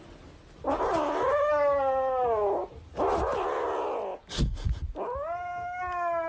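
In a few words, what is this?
kitten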